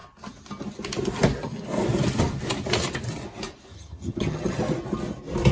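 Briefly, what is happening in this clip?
Cardboard shipping carton being opened and handled.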